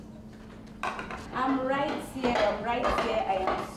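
Metal spoon clinking and scraping against a ceramic plate and a steel cooking pot, starting about a second in, with several sharp clinks among the scraping.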